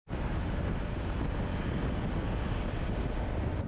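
Strong wind buffeting the microphone, a loud steady rushing and rumbling that starts abruptly a moment in, heard over open water. Near the end a click and a sudden drop in the hiss mark a change in the noise.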